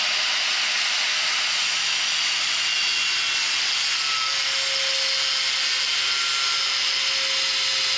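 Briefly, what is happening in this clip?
Corded angle grinder with a thin cut-off wheel running and cutting through metal, a steady high grinding whine.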